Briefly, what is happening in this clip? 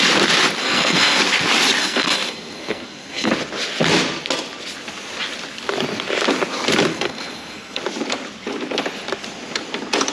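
Handling noises at a scooter.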